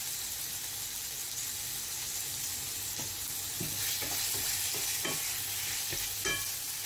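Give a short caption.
Chicken, onion, garlic and red chilli sizzling in oil in a non-stick pan, stirred with a wooden spatula that knocks and scrapes against the pan now and then.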